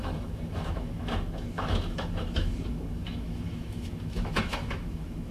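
Hand screwdriver driving a wood screw through a door latch's faceplate into the door edge, a series of short scraping creaks as the screw is turned. Near the end, a sharp click as the door is pushed to close.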